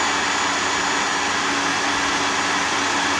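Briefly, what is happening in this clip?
Handheld electric drill boring a pilot hole into the gear-shift lever of a Honda Super Cub. The motor's pitch dips briefly just after it starts.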